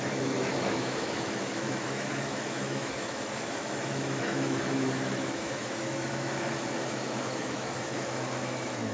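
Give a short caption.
Hoover Supreme Power Drive upright vacuum cleaner running steadily while it picks up shredded paper from carpet.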